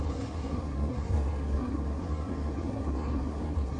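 Steady low hum with an even background noise of the room, no speech.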